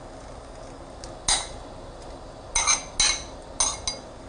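A metal spoon clinking against a bowl as chopped spinach is scraped out of it into a pan: six sharp, ringing clinks at uneven intervals, the first about one and a half seconds in.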